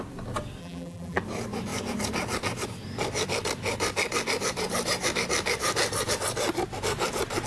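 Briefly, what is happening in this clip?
Flat metal hand file rasping in quick back-and-forth strokes along a rusted steel scissor blade, filing off the rust.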